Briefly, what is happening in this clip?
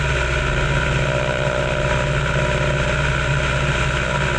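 Biplane's piston engine and propeller running steadily in flight, with wind rushing hard over the wing-mounted microphone.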